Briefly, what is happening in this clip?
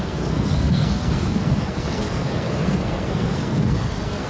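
Artificial rain falling steadily, a constant hiss of water pattering on surfaces, with heavier low rumbling spells now and then.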